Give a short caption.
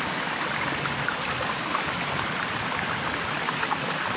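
Small rocky forest stream babbling steadily over stones.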